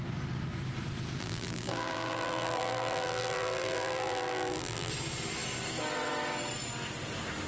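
Florida East Coast Railway freight train's lead diesel locomotive sounding its multi-note air horn as it passes: a long blast of about three seconds starting between one and two seconds in, then a short toot about six seconds in. Under it, the steady rumble of the locomotives and the clickety-clack of the railcars rolling by.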